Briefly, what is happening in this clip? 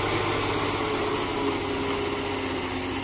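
A heavy lorry's engine running as it pulls along a winding hill road, gradually fading.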